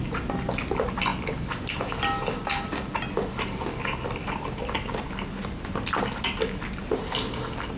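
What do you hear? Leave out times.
Close-miked eating sounds: wet chewing, lip smacks and slurps of spicy chicken noodle soup with meatballs, with the clack of a wooden spoon and a fork against a ceramic bowl.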